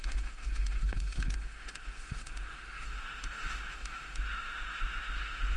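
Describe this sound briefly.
Wind rumble on a helmet camera's microphone as a mountain bike speeds down a dirt trail, with frequent knocks and rattles from the bike over the rough ground.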